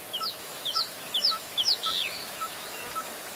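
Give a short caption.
Wild birds calling.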